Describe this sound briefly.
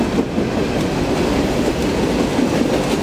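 Empty coal train's cars rolling past at a steady pace, the wheels thudding and clacking on the rails without a break, sounding as if every wheel had a flat spot.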